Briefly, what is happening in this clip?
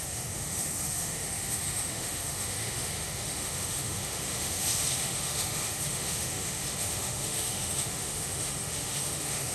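UH-60 Black Hawk helicopters running on the ground, a steady engine and rotor noise.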